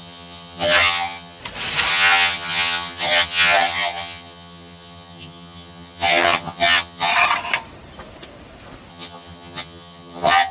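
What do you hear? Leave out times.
Food sizzling in a frying pan while being stirred, a utensil scraping against the pan in repeated strokes.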